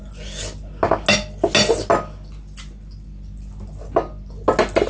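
Plates clinking and knocking: a quick run of sharp clinks about a second in, then a few more near the end.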